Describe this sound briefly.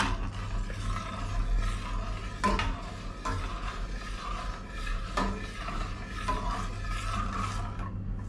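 Stainless steel ladle stirring soup in a stainless steel pot, scraping against the pot with a few sharp clinks.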